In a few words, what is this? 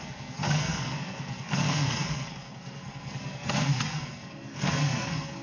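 motorcycle engine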